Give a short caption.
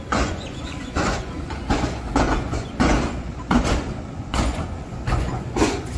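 B2-class tram rolling past, its steel wheels clacking over rail joints and crossing gaps under a steady rumble.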